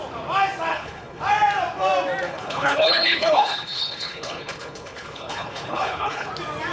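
Men shouting across a football pitch, players calling out during play. About three seconds in comes a short, high referee's whistle blast, stopping play for a foul as a player goes down.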